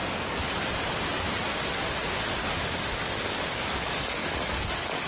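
Steady, even hiss of falling water from a waterfall, with no change in level.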